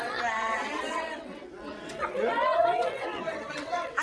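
Several children's voices chattering and calling out over one another, high-pitched and overlapping, dipping briefly about halfway through before rising again.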